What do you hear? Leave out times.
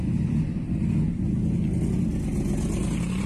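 Eleanor-style 1967 Ford Mustang fastback's engine running loud through its side-exit exhausts, its pitch rising and falling a little with the throttle.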